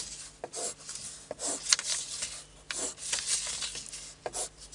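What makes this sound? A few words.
pencil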